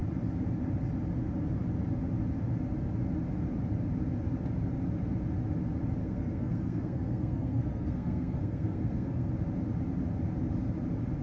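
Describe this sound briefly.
Boeing 777-200 in cruise-flight: its turbofan engine and the rushing airflow heard inside the cabin as a deep, steady drone with a faint hum on top and no change in pitch or level.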